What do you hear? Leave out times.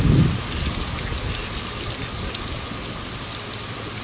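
Light rain falling, a steady soft hiss with faint scattered drop ticks. A brief low rumble.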